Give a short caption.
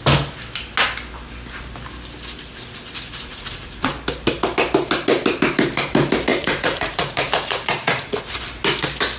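Spice grinder being twisted by hand over a tray to grind Italian seasoning.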